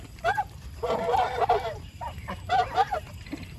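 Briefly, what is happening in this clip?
Domestic geese honking repeatedly.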